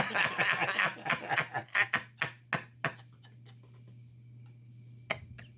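Laughter in short repeated bursts that die away about three seconds in. A steady low electrical hum remains, with a single sharp click near the end.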